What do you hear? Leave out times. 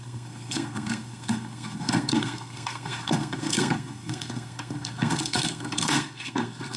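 Duct tape and a cutter being handled and worked at close range: irregular clicks and crackles, with a few sharp louder clicks, over a faint steady low hum.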